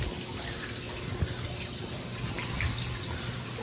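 Steady low background hum with a few faint knocks and bumps.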